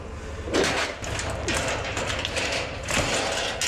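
Scattered knocks and scrapes as a tall stainless-steel patio heater and its wire guard are handled and shifted, over a steady low hum.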